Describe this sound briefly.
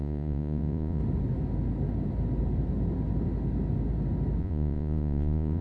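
Cabin noise inside an Airbus A320neo climbing after takeoff, heard from a window seat behind the wing: a steady, low-heavy rumble of engines and airflow with faint steady tones above it.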